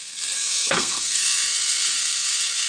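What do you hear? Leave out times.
Food sizzling in a frying pan while it is stirred.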